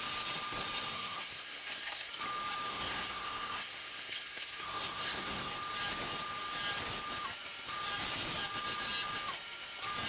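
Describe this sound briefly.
Wood lathe running with a steady high whine while a tool works the spinning wood vase blank, giving a loud hissing scrape.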